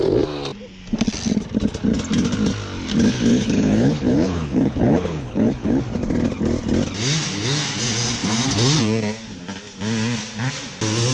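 KTM 250 XC-W two-stroke dirt bike engine revving up and down repeatedly as it is ridden off, pitch rising and falling with throttle and gear changes. It is pulling with full power, its exhaust power-valve actuator arm just refitted.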